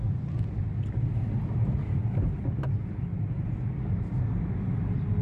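A vehicle running: a steady low engine and road rumble with some wind noise.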